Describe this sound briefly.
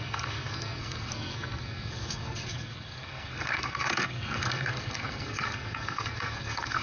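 Scattered light clicks and clinks of small toy cars being handled, over a steady low hum.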